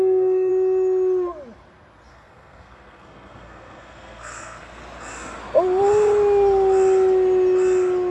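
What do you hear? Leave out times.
Alaskan Malamute howling in answer to a passing ambulance siren. There are two long, level howls.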